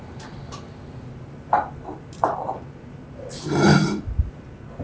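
Kitchen handling noises: a few light clicks and knocks, then one louder sound lasting about half a second, about three and a half seconds in.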